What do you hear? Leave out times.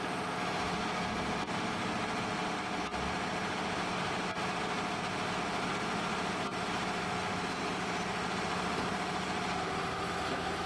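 Heavy diesel farm machinery (tractor and forage harvester engines) running steadily at silage work.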